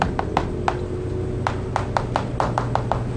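Writing on a classroom board: a quick series of short, sharp taps as the strokes are made, with a pause of about a second near the middle.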